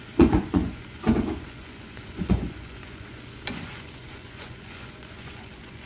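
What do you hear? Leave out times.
A wooden spoon stirring ground meat in a skillet, with sharp knocks and scrapes against the pan.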